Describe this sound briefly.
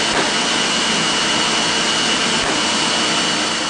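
Home-built 16-inch Van de Graaff generator running: a steady motor-and-belt rush with a high whine through it, and a few faint sharp snaps of sparks.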